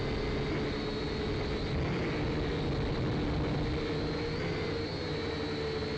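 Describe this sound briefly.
Syma X5C quadcopter's small electric motors and propellers, heard close from its own on-board camera: a loud, steady buzzing whine that wavers slightly in pitch as it flies.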